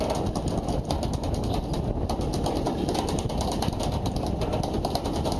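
A fishing boat's engine running, heard as a steady low rumble mixed with wind and sea noise on the open deck, with a constant fine crackle over it.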